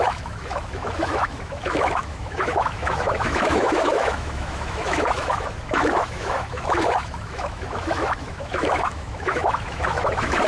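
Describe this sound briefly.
Water sloshing and splashing in irregular surges.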